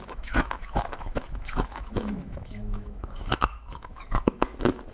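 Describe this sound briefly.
Hard clear ice being bitten and crunched between the teeth, close to the microphone.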